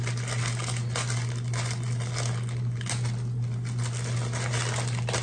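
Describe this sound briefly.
Packaging crinkling and rustling in irregular bursts as it is handled, over a steady low hum.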